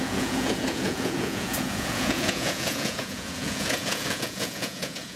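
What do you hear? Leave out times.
A freight train of GATX open hopper cars rolling past close by, its steel wheels clacking over the rail joints in a steady clickety-clack.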